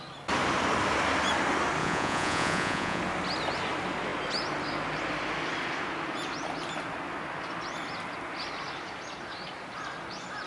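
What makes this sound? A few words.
ambient noise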